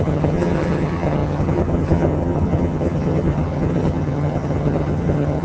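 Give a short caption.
Motor-vehicle engine running and road and wind noise while riding along a road.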